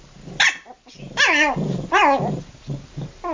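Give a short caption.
Small dogs at play: a string of short, high-pitched yipping barks, about seven in all.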